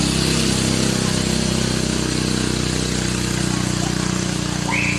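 A motor engine running steadily, loudest at the start and slowly easing off. A brief high chirp comes near the end.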